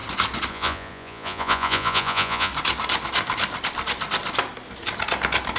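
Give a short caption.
Peeled green mango being grated on a handheld grater's metal blade: rapid rasping strokes with a few short breaks.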